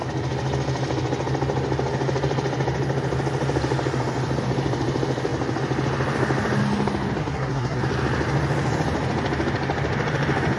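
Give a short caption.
Light two-bladed helicopter flying low overhead, its rotor and engine giving a steady drone.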